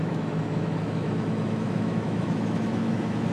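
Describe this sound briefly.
Cab noise of a loaded tractor-trailer on the road: a steady engine drone and road noise, with a thin whine that rises and falls in pitch.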